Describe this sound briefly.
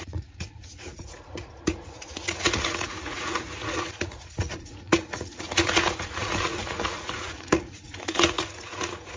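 Dyed gym chalk crushed and crumbled in bare hands: dense, irregular, crisp crunching and crackling as the chalk breaks up and the powder is squeezed.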